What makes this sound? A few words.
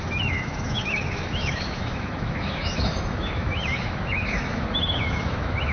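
sparrow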